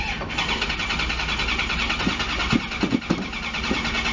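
The 1963 Chrysler New Yorker's 413 V8 engine starts suddenly right at the beginning and then keeps running steadily.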